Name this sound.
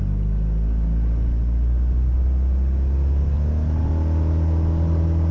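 outboard motor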